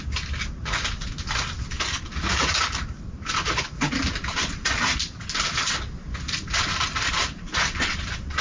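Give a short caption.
Irregular rustling and crinkling of packaging and household items being handled and sorted in a cardboard box, with small knocks and clatters in between.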